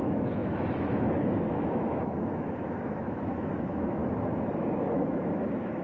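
Steam locomotive in an uncontrolled wheel slip, its exhaust and escaping steam a steady, loud rush with no separate beats.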